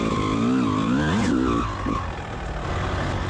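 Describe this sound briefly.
1999 Honda CR250R's single-cylinder two-stroke engine being ridden on and off the throttle, its pitch rising and falling over and over with each burst of revs.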